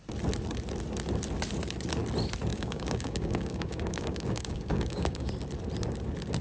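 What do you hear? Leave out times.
Wood fire crackling and popping under a cast-iron cauldron, a dense stream of sharp snaps.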